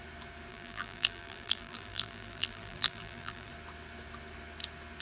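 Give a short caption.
A person chewing a raw yellow 7 Pot Primo chili pepper, with short crisp crunches at irregular intervals over a steady background hum.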